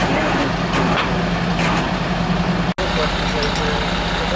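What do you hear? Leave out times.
A tow truck's engine runs steadily at idle, with people talking in the background.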